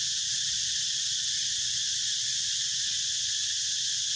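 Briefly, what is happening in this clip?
Steady chorus of insects, an unbroken high-pitched chirring that doesn't change.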